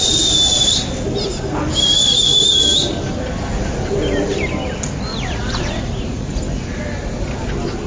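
Two long, steady, high-pitched whistles, each a little over a second, the second louder and lifting slightly in pitch as it ends; faint bird chirps follow.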